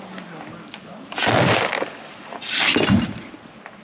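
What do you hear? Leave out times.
Shovelfuls of dry, rocky native soil scraped up and tipped into a plastic trash can, heard as about three gritty rushes of falling dirt with small clicks of stones and the shovel.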